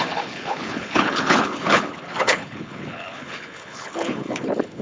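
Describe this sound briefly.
Irregular metal clanks and clicks from a car trailer being tilted and its hand crank worked to unload a motorised rail dresine onto the track.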